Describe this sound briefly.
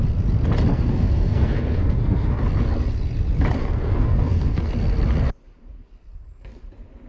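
Wind buffeting the microphone and tyre roar from a Scott Spark RC full-suspension mountain bike riding fast down a dirt trail, with occasional sharp knocks from the bike over bumps.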